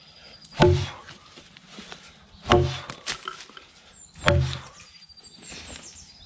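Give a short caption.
Single-bit felling axe chopping into a log.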